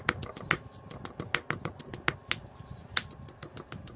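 Stone pestle pounding in a stone mortar: sharp, uneven knocks, several a second, as dried chilli and shrimp paste are pounded into a chilli paste.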